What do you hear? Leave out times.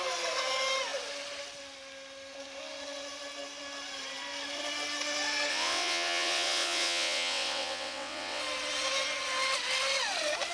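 Radio-controlled model speedboats running fast: a steady motor whine that steps up and down in pitch, over the hiss of the hulls cutting through the water.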